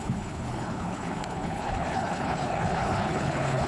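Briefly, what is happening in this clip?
Diesel single-deck buses running along a concrete guided busway.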